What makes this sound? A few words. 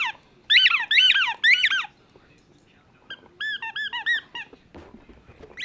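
squeaky toy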